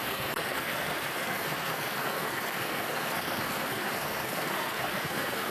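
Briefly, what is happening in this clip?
Shallow rocky forest creek flowing, a steady rush of water.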